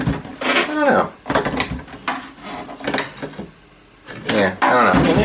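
Plastic Black Series Darth Vader helmet and its display stand being handled on a tabletop: a string of light knocks, taps and rattles.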